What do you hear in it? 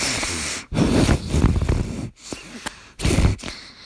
Sound effects > Human sounds and actions
Nariz Congestionada
Sound of a person with a cold and mucous breathing
Breathing, Nose